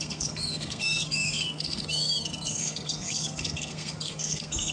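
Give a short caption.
Redwing singing in two long bouts. Each opens with a rapid run of repeated notes and goes on into a varied twittering chatter.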